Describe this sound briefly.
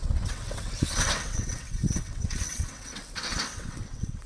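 Team of draft horses pulling a hay wagon: irregular clanking and rattling of the wagon's metal frame and harness chains, with hoofbeats.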